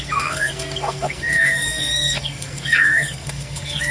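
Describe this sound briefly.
Hungry young spotted doves (derkuku) squealing as they beg for hand-feeding.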